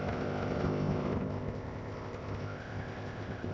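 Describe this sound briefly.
Vehicle engine sound running steadily, its pitch wavering up and down.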